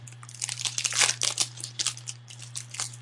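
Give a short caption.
Foil trading card pack being torn open and crinkled by hand.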